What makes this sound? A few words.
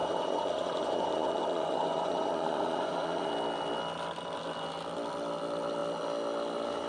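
RC boat motor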